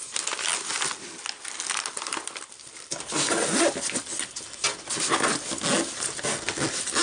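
Sheets of paper crinkling and rustling as they are pushed into a bag's mesh pocket, with the nylon fabric of the bag rustling as it is pressed and handled. It comes as a run of short, scratchy rustles.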